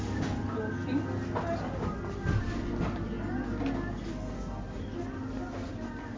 Ruppichteroth, inside supermarket
recorded july 1st, 2008.
project: "hasenbrot - a private sound diary"